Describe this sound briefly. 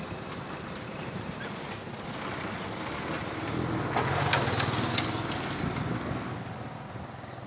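A small motor vehicle engine runs on a road over steady road and wind noise.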